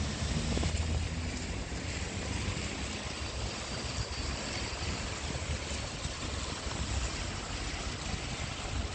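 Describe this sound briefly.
Cars driving by on a wet street: tyres hissing through water on the road and engines running.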